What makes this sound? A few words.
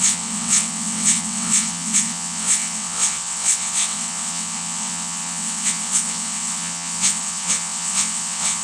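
knife chopping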